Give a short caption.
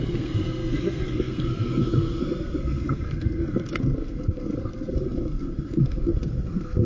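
Water heard through an underwater camera: a muffled, continuous sloshing and gurgling with many scattered clicks and crackles, and louder surges of water movement now and then.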